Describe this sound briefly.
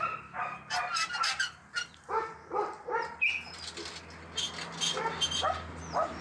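Dogs barking.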